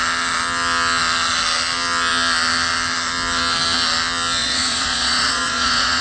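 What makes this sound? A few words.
horse clippers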